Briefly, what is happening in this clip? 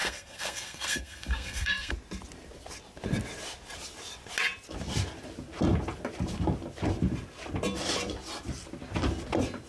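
Kitchen work.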